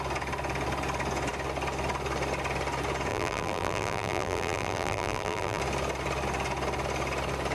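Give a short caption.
Beretta T44 drilling rig drilling a water borehole: a steady engine drone under continuous, dense drilling noise.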